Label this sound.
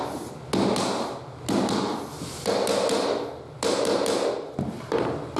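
hammer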